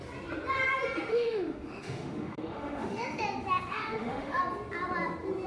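Children's voices chattering and calling out over one another.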